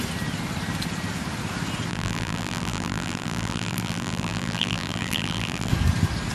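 Outdoor ambience: a steady low rumble, with a few short high chirps and faint clicks.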